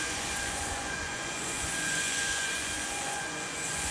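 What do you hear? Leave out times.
Samsung Jet VS70 cordless stick vacuum running with its turbo action brush on thick carpet, picking up hair and litter.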